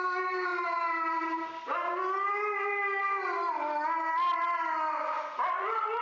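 A husky howling during its bath: three long, drawn-out howls with a slightly wavering pitch, each breaking off briefly for breath, about two seconds in and again about five and a half seconds in.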